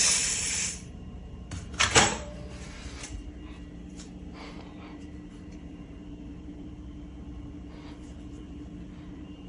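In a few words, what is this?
aerosol spray can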